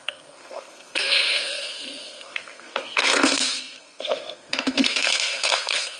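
Small objects being handled: two bursts of rustling, the first fading out over about a second, then a rapid run of small rattling clicks lasting nearly two seconds near the end.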